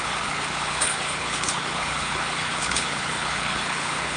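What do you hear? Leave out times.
Steady mechanical rumble with a low hum.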